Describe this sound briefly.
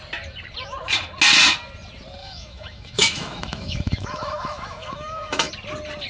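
Birds calling: many short, repeated calls throughout.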